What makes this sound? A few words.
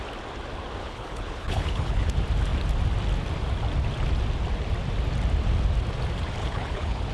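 river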